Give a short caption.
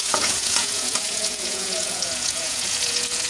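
Freshly added chopped onions sizzling in hot ghee in a metal kadai, with a flat metal spatula scraping and stirring against the pan now and then.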